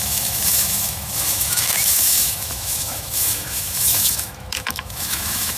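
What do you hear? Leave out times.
Hand picking through grass and matted plastic litter: rustling and crinkling, with irregular sharp clicks and ticks of small plastic pieces such as bottle caps.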